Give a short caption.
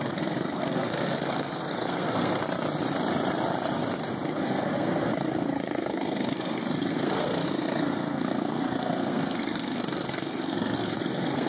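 Several racing lawn mowers' factory-stock single-cylinder engines, governed to 3650 rpm, running together as the field laps the track, a steady blend of engine noise with no single machine standing out.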